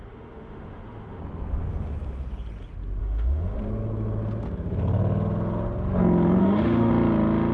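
Twin-turbo 4.0-litre V8 of a tuned Audi RS6 Performance Avant, rumbling low as it approaches and then accelerating hard past and away. The engine note climbs in pitch and is loudest near the end.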